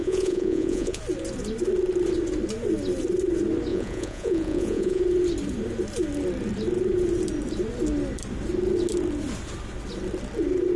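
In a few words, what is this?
pigeon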